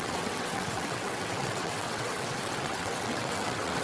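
Rushing water of a small river cascade pouring over rocks and splashing around a person sitting in the flow, a steady, even rush.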